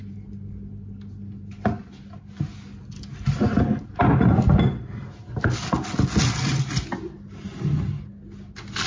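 Metal baking tray and wooden board knocking and clattering as a baked loaf is turned out of the tray onto the board, the loudest knocks about halfway through. Baking paper rustles afterwards, twice.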